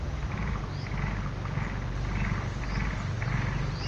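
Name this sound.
wood cutting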